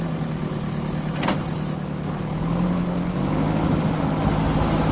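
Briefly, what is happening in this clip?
JCB 3DX backhoe loader's diesel engine running as the machine works, its revs rising and falling several times.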